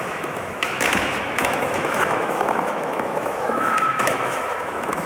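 Skateboard rolling on a smooth skatepark floor: a steady wheel rumble with scattered clacks and knocks, and a short high squeak about three and a half seconds in.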